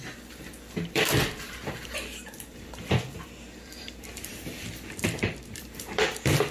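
Scattered knocks and clinks of bowls, bottles and stirring sticks being handled on a tabletop while slime is mixed: short separate taps with quiet gaps, a louder cluster about a second in and another near the end.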